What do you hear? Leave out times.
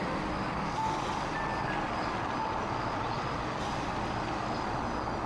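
Car engine running steadily, with road noise.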